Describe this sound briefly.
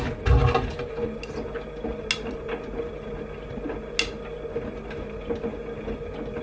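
AEG 8000 Series Lavamat front-loading washing machine winding down from a spin.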